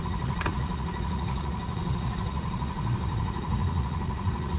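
Steady mechanical hum with a faint high tone, and a single sharp click about half a second in.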